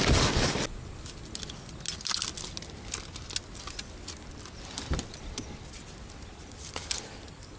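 Rustling as a bag of fishing tackle is rummaged through in the first second, followed by scattered small clicks and taps as lures and a plastic tackle box are handled.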